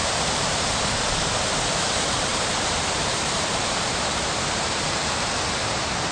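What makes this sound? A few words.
waterfall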